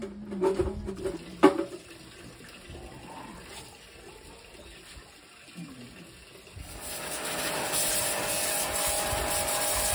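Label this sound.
water tap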